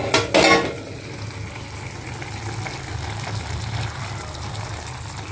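A short metallic clatter under half a second in as the steel lid is lifted off a kadai with tongs, then paneer curry gravy simmering, with a steady bubbling boil.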